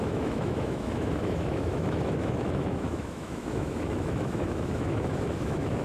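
Wind buffeting the microphone, a steady low rumbling roar with no clear engine pitch.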